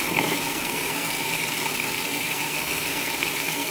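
Countertop food processor running steadily, grinding panko, cornflake crumbs, sun-dried tomatoes and lemon peel into a crumb topping: an even motor whine under a dense whirring rush. It cuts off suddenly at the end.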